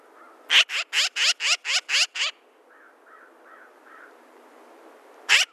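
Recorded black-billed magpie calls: a quick run of about eight harsh chattering notes about half a second in, a few softer calls in the middle, then two more harsh notes near the end.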